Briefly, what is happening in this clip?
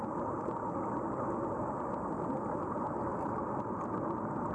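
Steady, dense underwater rushing and bubbling of air streaming out of sea-walk diving helmets, heard with the microphone under water.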